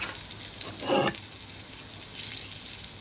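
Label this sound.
frying meat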